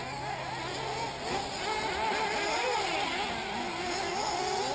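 Several 1/8-scale nitro RC buggy engines running at once, their pitch rising and falling as the cars accelerate and brake around the track.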